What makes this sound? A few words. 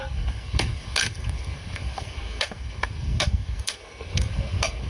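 knife chopping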